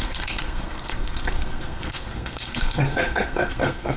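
Trading cards being handled on a table: a quick string of light clicks and rustles as cards are slid and flipped. A short murmur of voice comes about three seconds in.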